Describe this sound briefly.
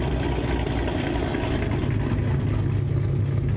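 A car engine running at a steady low idle.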